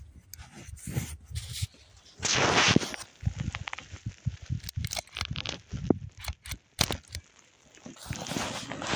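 Close handling noise: rustling, rubbing and scuffing with scattered sharp clicks and knocks, like footsteps on rough ground and a hand moving against the recording device. There is a louder rough scraping burst about two and a half seconds in, a single sharp knock about six and a half seconds in, and more rubbing noise near the end.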